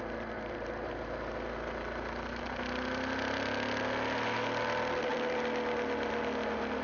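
Vehicle engine running at road speed with road noise. About three seconds in it gets louder and its pitch climbs as it accelerates, then holds steady.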